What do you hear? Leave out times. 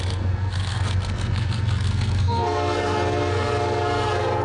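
The locomotives of a CN intermodal train, a GE ES44AC leading a GE ET44AC, sound their horn over the low rumble of their diesel engines. There is a long blast, a pause.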